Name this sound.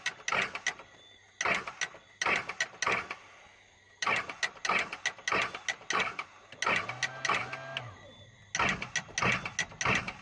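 boat engine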